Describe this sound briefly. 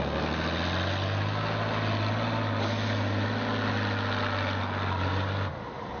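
Heavy off-road trial trucks' diesel engines revving hard under load, the pitch rising and falling in repeated surges.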